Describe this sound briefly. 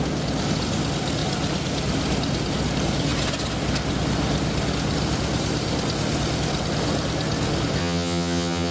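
B-24 Liberator's Pratt & Whitney R-1830 Twin Wasp radial engines running steadily on the ground, a continuous even propeller and engine drone.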